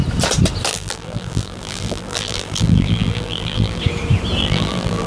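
Outdoor ambience with a handful of sharp clicks and knocks in the first three seconds and faint bird chirps in the second half. The sound cuts off suddenly near the end.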